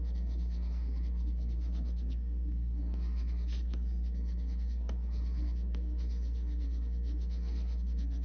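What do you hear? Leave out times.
Faber-Castell Polychromos coloured pencil scratching on colouring-book paper in a run of quick, short feathering strokes, with a steady low hum underneath.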